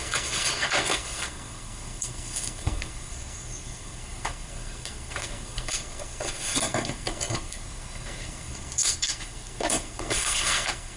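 Double-sided adhesive tape being pulled off its roll in short rasping strips and pressed along the edges of cardstock, with paper rustling and small taps and clicks from handling.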